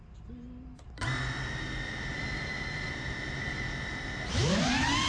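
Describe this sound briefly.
Quadcopter drone's electric motors.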